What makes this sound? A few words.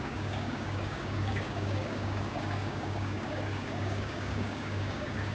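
pond water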